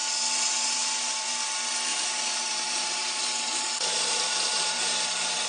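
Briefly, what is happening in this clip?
Bandsaw running and cutting a curve through pine boards: a steady motor whine with the hiss of the blade in the wood.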